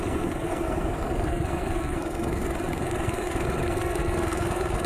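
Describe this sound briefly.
Minibike's Predator Ghost single-cylinder engine running hard, its note climbing steadily as the bike accelerates to about 46 mph, with wind rushing over the microphone.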